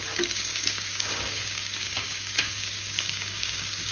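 Sliced onions sizzling in oil in a frying pan and being stirred with a wooden spoon, with a few light knocks of the spoon against the pan.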